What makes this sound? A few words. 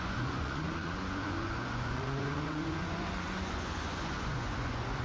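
ambulance siren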